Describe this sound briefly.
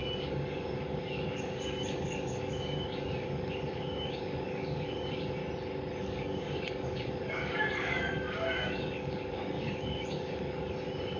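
Small birds chirping in short, scattered calls, over a faint steady hum.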